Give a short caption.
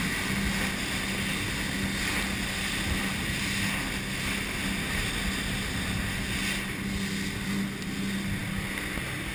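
Cabin motorboat running at speed: a steady engine drone under the rush of wind and of water spraying along the hull.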